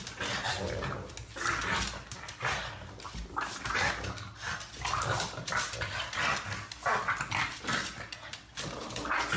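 French bulldogs growling and grunting at each other in short, irregular bursts.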